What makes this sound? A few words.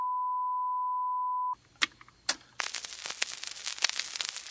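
test tone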